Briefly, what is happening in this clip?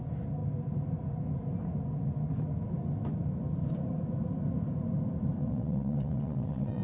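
Steady low rumble of a Weber Searwood pellet grill running hot with its lid open.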